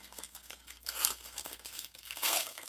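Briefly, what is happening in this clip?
Pokémon trading cards being leafed through and slid one behind another in gloved hands.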